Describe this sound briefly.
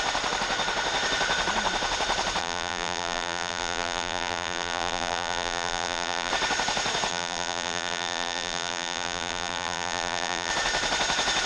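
Boeing CH-47F Chinook tandem-rotor helicopter running on the ground with both rotors turning: a rapid, steady blade chop over the high whine of its Honeywell T55-GA-714A turboshaft engines.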